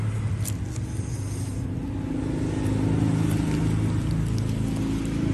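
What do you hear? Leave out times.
A low, steady motor rumble whose pitch drifts slowly up and down, with a few faint clicks.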